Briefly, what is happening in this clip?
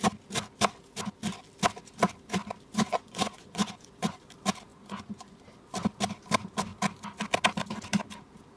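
Kitchen knife chopping green onion stalks on a wooden cutting board.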